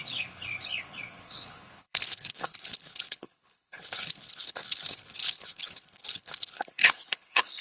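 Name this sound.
banana leaf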